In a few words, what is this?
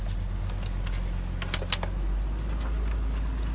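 boat engine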